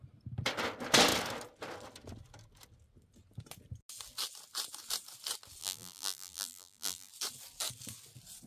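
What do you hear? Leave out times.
Food-preparation handling noise: scattered clicks and knocks.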